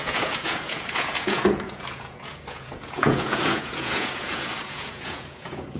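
Plastic packaging crinkling and a cardboard box being handled during unpacking, with dull knocks about one and a half and three seconds in.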